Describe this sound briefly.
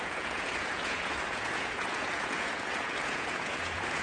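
Audience applauding.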